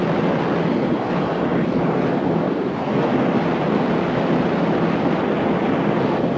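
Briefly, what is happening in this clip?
Steady rushing background noise with no distinct events and no speech.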